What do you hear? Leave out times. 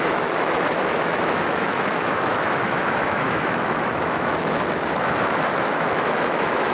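Wind rushing over the camera microphone on a moving Honda Rebel 250 motorcycle, with its air-cooled parallel-twin engine running steadily at cruising speed underneath.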